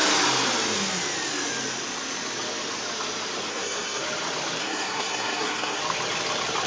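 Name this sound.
boat engine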